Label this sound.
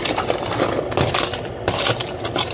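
popcorn stirring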